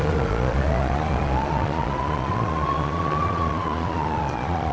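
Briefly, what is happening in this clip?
An emergency vehicle's siren in a slow wail.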